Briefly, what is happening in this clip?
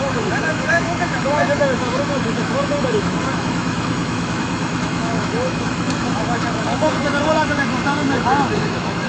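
An engine running steadily at a constant speed, with several men's voices talking over it.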